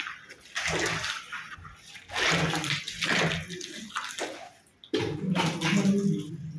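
Wet plaster of Paris slurry poured from a bucket and worked by hand into sisal fibre in a cornice mould: wet splashing and sloshing in several uneven bursts.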